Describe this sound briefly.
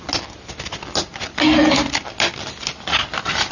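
Die-cut pieces being pressed out of a printed cardboard sheet by hand: irregular sharp snaps of the card tabs breaking, with light paper rustling between them.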